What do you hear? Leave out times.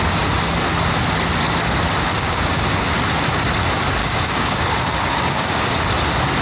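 Steady rushing of running water, as from a pond's water feature, over a faint low hum.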